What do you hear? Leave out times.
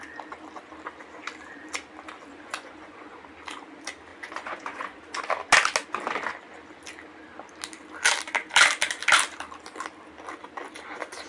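Close-miked eating: wet chewing of hand-fed mouthfuls of rice and curry, broken by bursts of sharp crunching from bites of crisp papad.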